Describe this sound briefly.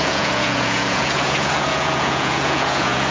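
Heavy equipment's diesel engine running steadily.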